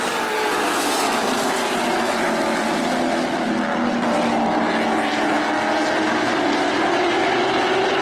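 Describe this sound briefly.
A pack of NASCAR Late Model stock cars racing around a short oval, their V8 engines running hard. Several engine notes overlap, rising and falling in pitch as the cars go through the turns and down the straights.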